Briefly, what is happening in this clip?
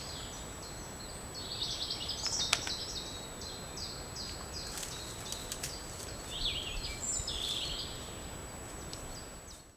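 Wild songbirds chirping and singing on and off over a steady outdoor hiss, with a thin, faint high tone running underneath.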